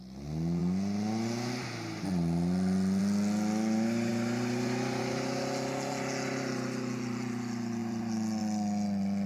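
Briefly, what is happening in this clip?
Suzuki SJ410's swapped-in Nissan A14 four-cylinder engine revving hard under load as it climbs a sand dune.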